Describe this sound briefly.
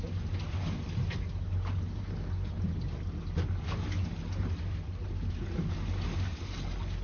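A boat's engine running steadily with a low hum, under wind buffeting the microphone and the wash of water against the hull.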